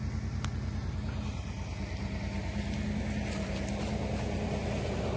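A vehicle engine idling steadily, with an even low hum and a fast regular pulse.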